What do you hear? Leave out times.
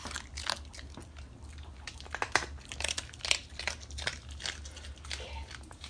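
Dogs chewing crunchy food: an irregular run of crisp crunches and bites.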